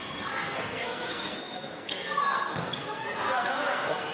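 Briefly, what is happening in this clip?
Youth volleyball rally in a gym: sharp slaps of the ball off forearms and hands, under girls' shouts and calls echoing in the hall.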